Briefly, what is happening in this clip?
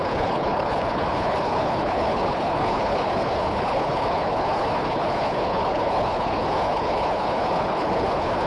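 Petrol blow lamp with a copper vaporiser coil burning, a loud, steady rushing noise with no let-up.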